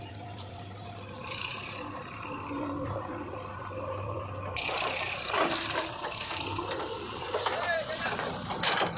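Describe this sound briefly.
JCB 3DX backhoe loader's diesel engine running as it digs and loads earth, with scattered knocks and clatters from the working bucket and arm.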